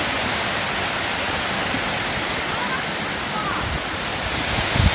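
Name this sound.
ocean waves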